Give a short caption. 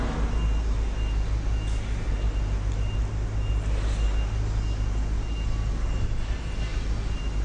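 Outdoor city ambience: a steady low rumble of traffic, with a faint high beep repeating at an even pace through most of it, like a vehicle's reversing alarm.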